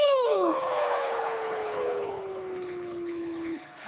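A man's voice holds one long note through a microphone, sliding slowly down in pitch for nearly four seconds and cutting off just before the end. A second voice swoops quickly downward in the first second.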